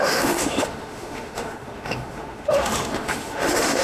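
Close-miked eating sounds: wet chewing and tearing of cooked sheep's head meat. The sounds come in irregular bursts, with a quieter pause in the middle.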